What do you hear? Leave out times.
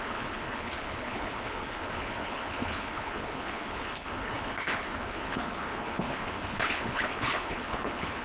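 Golok (machete) chopping bamboo poles.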